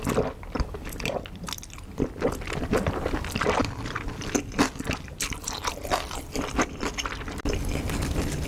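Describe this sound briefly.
Close-miked eating sounds: a person biting into and chewing gimbap (seaweed-wrapped rice rolls) wrapped in a perilla leaf, with crunchy bites and a continuous run of wet chewing clicks.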